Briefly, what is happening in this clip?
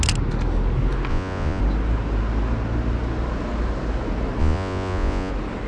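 Road traffic on a city street: cars passing with a steady low rumble and tyre noise, broken by three sharp clicks.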